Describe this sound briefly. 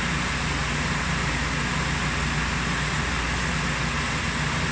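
Steady hiss with a low hum underneath: room background noise.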